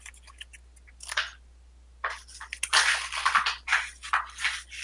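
A deck of Magic cards being shuffled by hand for a mulligan: scattered card clicks at first, then a dense run of rapid riffling and rustling from about two seconds in.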